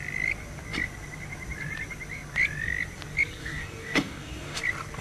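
Frogs calling in a night chorus: short repeated chirping trills at one high pitch, over a low steady hum. A few sharp knocks cut through, the loudest about three and a half seconds in.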